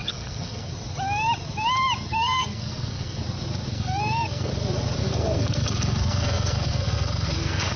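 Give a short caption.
Baby long-tailed macaque giving short high squeaky calls, each rising and falling in pitch, in quick runs of two or three, repeated several times.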